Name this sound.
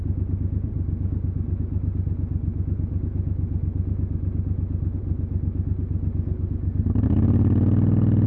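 motorcycle engine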